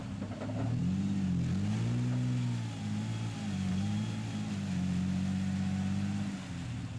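Ford Ranger pickup's engine revving up and down in repeated swells as its wheels spin in mud and water. It holds higher revs for a couple of seconds before easing off near the end.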